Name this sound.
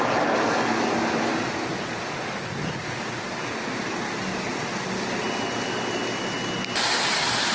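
fountain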